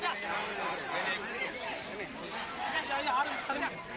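A man speaking loudly, with other voices chattering around him in a crowd.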